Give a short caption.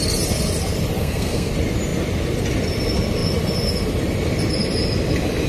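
Indian Railways ICF passenger coaches of an express train rolling past close by at speed: a steady rumble and rattle of wheels on the rails.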